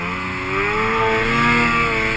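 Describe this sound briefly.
2006 Arctic Cat Crossfire 700 snowmobile's two-stroke twin engine running steadily.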